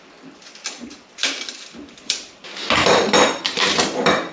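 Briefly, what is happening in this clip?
Metal tools clanking and knocking against a UTV's front coilover shock as its spring preload collar is worked round its notches.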